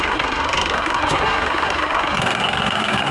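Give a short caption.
Small motor running steadily, its sound changing abruptly at several edits; in one stretch a whine that slides slightly lower in pitch.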